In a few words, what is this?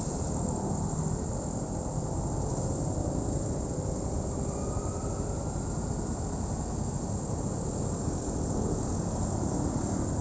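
motorcycle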